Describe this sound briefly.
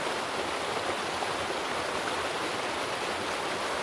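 Fast-flowing stream rushing over rocks, a steady roar of water.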